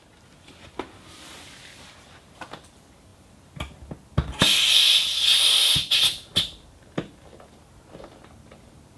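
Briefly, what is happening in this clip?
Scattered clicks and knocks of things being handled.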